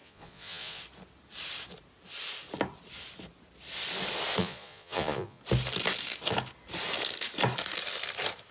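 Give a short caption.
Hands squeezing and kneading slime, giving dense, rapid crackling and squishy popping.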